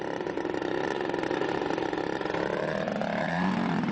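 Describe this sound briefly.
O.S. GT55 two-stroke gasoline engine driving the propeller of an RC model airplane in flight, its note rising and falling as the throttle changes and the plane moves about.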